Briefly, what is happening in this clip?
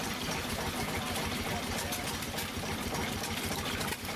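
Several antique stationary gas engines running together, a steady overlapping chugging with many small clicks.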